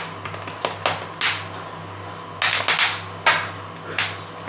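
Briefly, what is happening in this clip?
Sweet corn kernels popping and crackling as the cob roasts and chars over an open gas flame.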